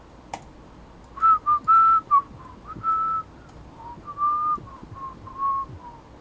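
A person whistling a short tune to himself, a string of brief notes. There is a single click about half a second in.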